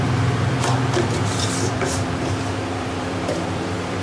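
A few light clicks and knocks of spice containers and utensils being handled as ground spices are added to the chopper bowl, over a steady low hum.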